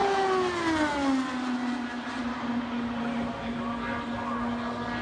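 IndyCar's twin-turbocharged V6 at full speed on a qualifying run: its engine note drops in pitch as the car passes, over about a second, then holds a steady drone as it runs away down the track.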